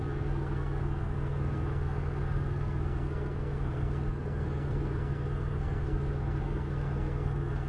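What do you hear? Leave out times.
Harley-Davidson Road Glide ST's Milwaukee-Eight 117 V-twin engine running steadily at a constant pitch, with even road or wind noise above it.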